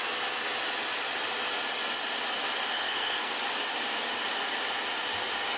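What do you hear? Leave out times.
Corded electric drill running steadily, spinning an engine valve clamped in its keyed chuck while sandpaper is held against it to scour carbon off the valve.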